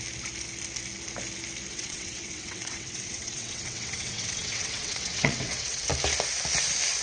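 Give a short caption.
Shredded pulled pork frying in a nonstick pan, sizzling steadily, while a wooden spatula stirs it with scattered scrapes and knocks against the pan.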